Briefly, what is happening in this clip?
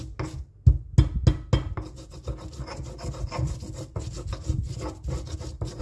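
Stone pestle grinding coriander seeds, kencur, turmeric and salt against a volcanic-stone mortar (cobek and ulekan).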